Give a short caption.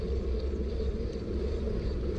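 Steady wind rush and road rumble on a bike-mounted camera riding along a paved road.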